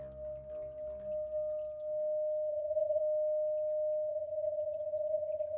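Clear quartz crystal singing bowl, held in the hand and sung by circling a wand around its rim. It gives one pure, steady tone that swells over the first couple of seconds, then holds with a slow waver in loudness.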